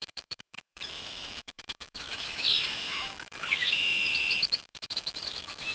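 Small birds chirping and twittering, with the loudest run of calls about three seconds in and a held whistled note just after. The sound cuts out briefly several times in the first two seconds.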